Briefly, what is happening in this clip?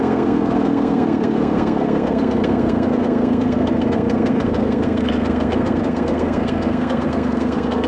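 KTM dirt bike's engine running at low speed on a gravel road.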